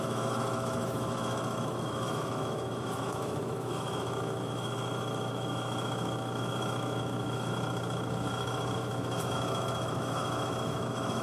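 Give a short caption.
Federal Signal Thunderbolt siren with its blower, rotation and chopper motors running.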